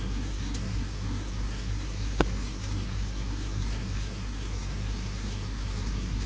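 Computer mouse clicking once, sharply, about two seconds in, with a few fainter clicks, over a steady low electrical hum.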